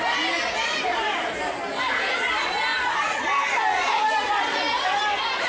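A small crowd of wrestling fans chattering and calling out, with many voices overlapping at once.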